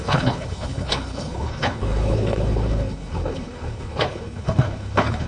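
Diesel engine of a JCB backhoe loader running under load, its low hum swelling for about a second midway, with several sharp knocks and cracks as the backhoe bucket pushes against a large dry tree trunk.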